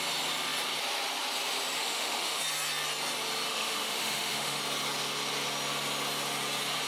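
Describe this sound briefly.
Jobsite table saw running and ripping pallet boards lengthwise, a steady loud whine of the blade cutting through the wood over the motor's hum.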